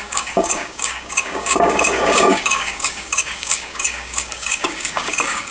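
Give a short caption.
Dugena mantel clock's mechanical movement ticking faintly and evenly.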